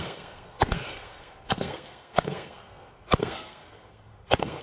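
Six gunshots at uneven spacing, roughly a second apart, each followed by a long echo that dies away before the next shot.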